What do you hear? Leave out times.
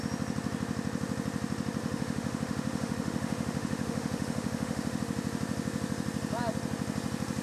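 A small engine running steadily with an even, unchanging drone. Faint voices can be heard in the background.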